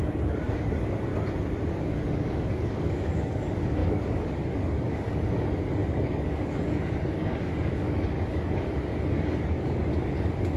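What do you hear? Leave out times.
Steady low rumble with a faint hum.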